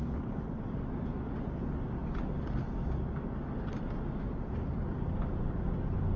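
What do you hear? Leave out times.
Audi A6 Avant 4.2 quattro's V8 engine and drivetrain rumbling low and steady, heard from inside the cabin as the car crawls over a rough, overgrown track.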